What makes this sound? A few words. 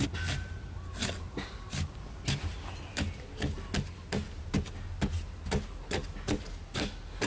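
woodworking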